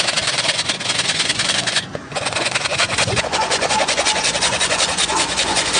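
Carrot being grated on a flat metal hand grater: fast, rhythmic scraping strokes, with a brief pause about two seconds in.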